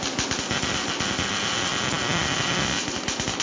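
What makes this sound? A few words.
welder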